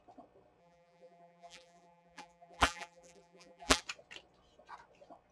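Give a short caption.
Handheld corner rounder punch snapping through the corners of paper library pockets.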